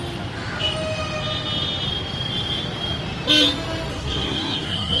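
Short high-pitched horn toots over a steady outdoor din, with one louder, fuller toot about three and a half seconds in.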